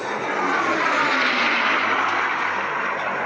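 Piston-engined P-51 Mustang fighters flying past, a loud steady engine drone with a faint falling whine as they go by. It cuts in suddenly just after the start.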